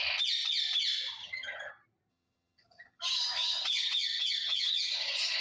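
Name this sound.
parrot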